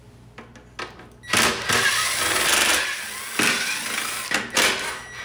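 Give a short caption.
Cordless drill/driver running in bursts, backing screws out of a lawn mower engine's cover, with several sharp clacks.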